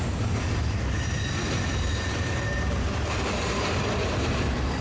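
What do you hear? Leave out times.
Intermodal freight train rolling past close by, a loud steady rumble of wheels on rail.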